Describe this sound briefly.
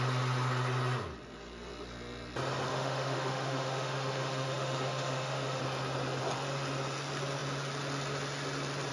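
Countertop blender motor running at speed, pureeing boiled sweet potato chunks in liquid, with a steady hum and the churning of the thick mixture.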